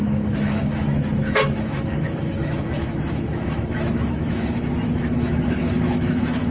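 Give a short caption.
A Philtranco coach's diesel engine running as the bus drives at highway speed, heard from inside the driver's cab. The engine note rises and falls as the speed changes.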